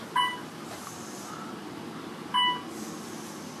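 Otis elevator car chime beeping twice, about two seconds apart, as the moving car passes floors, over the steady hum of the car travelling.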